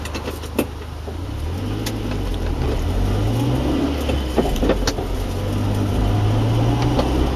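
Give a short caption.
Engine and road noise of a 1999-model car, heard from inside the cabin as it moves off from a stop and drives on. The engine pitch rises and falls several times as it accelerates, with a few sharp clicks scattered through.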